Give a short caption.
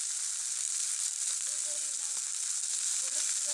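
Sliced vegetables sizzling in oil in a steaming black karahi: a steady frying hiss.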